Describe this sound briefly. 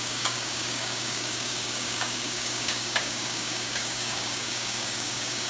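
CNC vertical machining center running with a steady hum and a few sharp clicks.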